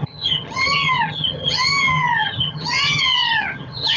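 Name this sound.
kitten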